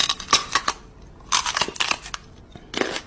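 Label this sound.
man chewing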